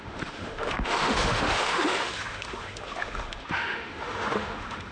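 Creek water splashing and sloshing as a person falls into a shallow creek. It is loudest for about a second from a second in, with knocks among the splashing, then settles into lighter sloshing.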